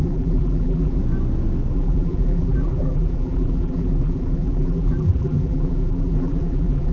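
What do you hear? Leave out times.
Steady low rumble of background noise.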